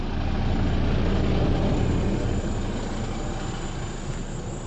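Steady rushing road noise of a four-wheel-drive ute driving on a dirt road: tyres on gravel and wind, with no clear engine note. It eases slowly after the first second or two.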